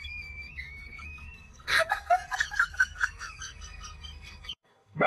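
High-pitched giggling laughter, preceded by a thin, wavering whistle-like tone. After a sudden cut about four and a half seconds in, a loud, sustained, pitched vocal cry.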